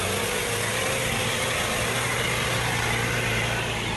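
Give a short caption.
Off-road 4x4 SUV engines working hard through deep snow, in three cut-together shots. The first is loud and strained, with a wavering whine.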